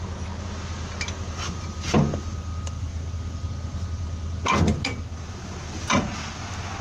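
Scattered clinks and knocks of a cylinder liner installer tool being worked in a Caterpillar 3512 engine block's bore, the loudest two close together about four and a half seconds in and another a second later, over a low steady hum.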